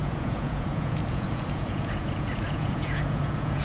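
A steady low drone over a haze of background noise, with a few faint, short bird calls now and then.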